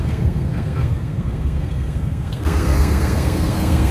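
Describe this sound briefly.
Low engine rumble of a heavy dump truck driving away.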